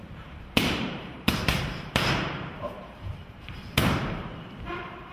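Boxing punches smacking into focus mitts: five sharp hits, including a quick pair about one and a half seconds in, each followed by a short echo from the gym hall.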